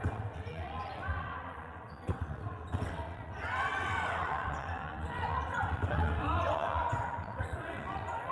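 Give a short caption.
Volleyballs being struck and bouncing on a hardwood gym floor, many sharp smacks scattered throughout, over the overlapping calls and chatter of players and people at the sidelines, all ringing in a large gym hall.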